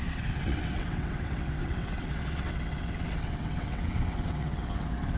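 Fire truck engine running steadily, with a steady hiss over it.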